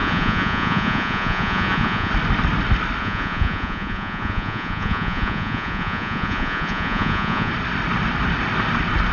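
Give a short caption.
Mountain bike riding down a dirt singletrack, heard through a GoPro Hero2's microphone: a steady rush of wind and tyre noise with a low rumble, and now and then a knock or rattle from a bump in the trail.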